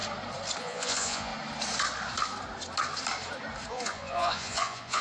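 Pickleball paddles striking a hard plastic ball in a rally: sharp pops at an uneven pace, about one or two a second.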